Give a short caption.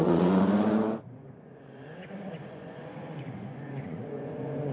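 Rally car engine at full throttle on a gravel stage, its revs rising and falling through the gears, with a spray of gravel noise.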